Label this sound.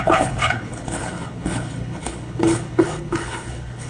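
steel bowl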